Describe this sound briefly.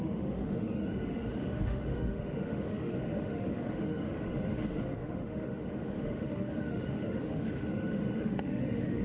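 Airbus A321's jet engines heard from inside the cabin, spooling up for the takeoff run.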